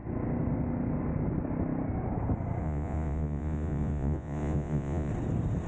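Adventure motorcycle engine running at road speed on a gravel track, heard from the bike itself, with wind buffeting the camera microphone. The engine note dips briefly just after the start, then carries on steadily.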